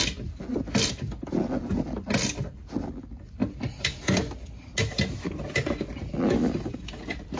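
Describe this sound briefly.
Hand socket ratchet clicking in quick runs, with short pauses, as the mounting bolts of a golf cart solenoid are tightened.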